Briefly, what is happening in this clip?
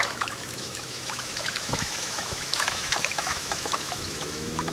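Kayak paddle strokes: irregular splashes and water dripping from the blade as the kayak noses into shallow marsh grass.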